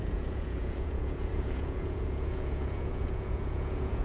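A road vehicle's engine running at a steady cruising speed, with low road rumble and wind noise on the microphone.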